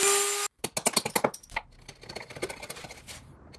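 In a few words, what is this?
router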